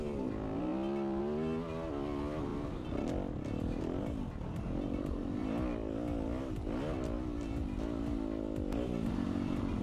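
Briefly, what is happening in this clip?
Yamaha WR250F four-stroke single-cylinder dirt bike engine under way, its pitch rising and falling as the rider works the throttle and gears.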